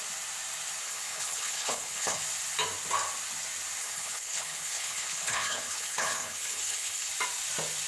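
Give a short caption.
Egg fried rice base of chopped vegetables and soy sauce sizzling in hot oil in a metal kadai, stirred with a metal spatula that scrapes and clicks against the pan.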